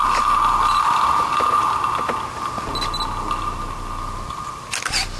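A man's drawn-out cry of pain slowly fading, with a few faint knocks and a sharp double knock about four and a half seconds in, as the soldier works at the feet of the man on the cross.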